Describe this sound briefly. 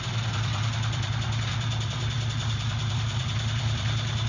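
Homemade magnet-coupled crank mechanism running steadily, driven by a small electric motor on a 24-volt battery: an even low mechanical hum with a faint steady high whine over it.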